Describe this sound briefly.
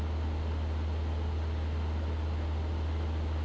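Steady drone of a Cessna 172's engine and propeller in flight, heard inside the cabin: a deep, even hum that does not change.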